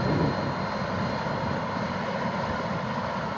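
Turbine helicopter running on the ground with its rotor turning: a steady high turbine whine over the rumble and chop of the rotor.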